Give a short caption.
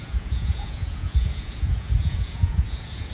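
Evening insect chorus.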